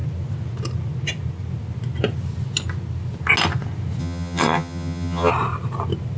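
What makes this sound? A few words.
plastic parts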